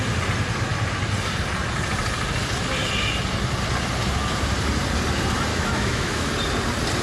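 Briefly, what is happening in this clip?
Steady, loud rumble and hiss of outdoor road traffic.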